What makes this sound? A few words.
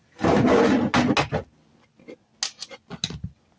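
power drill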